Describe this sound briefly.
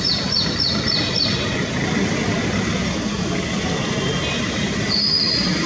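A sunbird singing.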